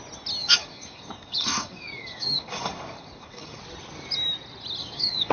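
Small birds chirping with many short high calls and a few falling whistles, broken by four brief whooshes of wings flapping.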